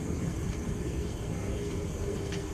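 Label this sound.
metal parts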